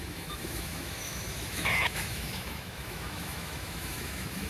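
CSX diesel locomotives running as they move slowly past: a steady low engine rumble, with a short higher-pitched squeak about two seconds in.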